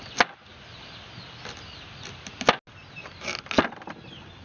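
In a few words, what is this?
knife chopping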